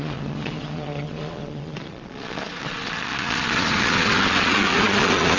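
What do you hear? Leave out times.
Steady low drone of a lorry engine heard from inside the back of the vehicle as it drives along a road, with a faint whine slowly rising in pitch.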